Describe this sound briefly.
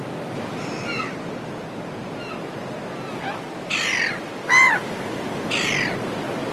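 Gulls calling over the sea.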